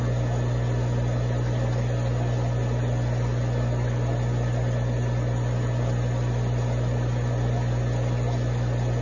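Steady low electrical hum with an even hiss over it, unchanging in pitch and level.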